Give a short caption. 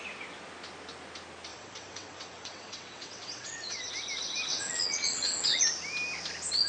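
Songbirds singing.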